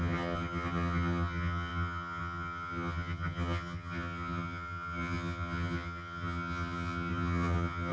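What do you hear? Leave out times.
Yamaha 426 dirt bike's four-stroke single-cylinder engine under way on a dirt track, revs rising and falling continuously as the rider throttles on and off.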